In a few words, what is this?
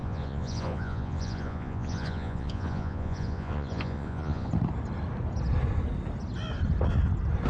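footsteps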